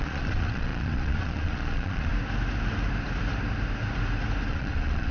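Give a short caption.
A car driving at a steady pace: a continuous mix of engine, tyre and wind noise.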